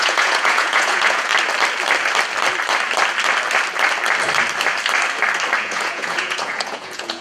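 Audience applauding, many hands clapping together; the clapping thins out and fades over the last couple of seconds.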